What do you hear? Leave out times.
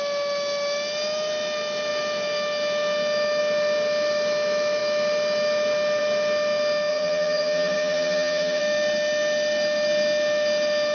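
Battery-powered electric motor and propeller of an RC model seaplane running steadily at fixed throttle on a ground run-up.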